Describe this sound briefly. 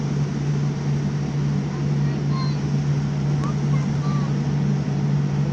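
Steady cabin noise of a jet airliner on the ground, heard from a window seat: a constant low hum with an even rushing noise over it, unchanging throughout.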